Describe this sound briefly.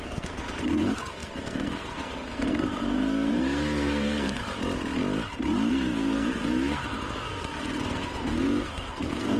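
Enduro motorcycle engine being ridden hard, its pitch rising and falling again and again as the throttle is opened and closed.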